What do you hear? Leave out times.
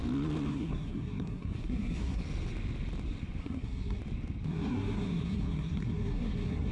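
Dirt bike engine revving up and down over and over as the rider works the throttle and gears.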